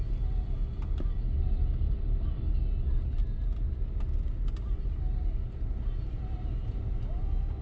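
Steady low rumble of a car's engine and tyres, heard from inside the cabin while it drives slowly.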